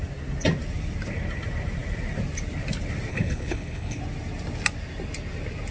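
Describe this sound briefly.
Bucket truck's engine running steadily with a low rumble, while a few sharp clicks and knocks sound now and then.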